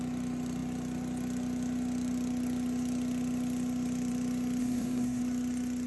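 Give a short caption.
An 8 hp Little Wonder leaf blower mounted on a Kubota compact tractor's three-point hitch, running steadily along with the tractor's engine as it blows leaves.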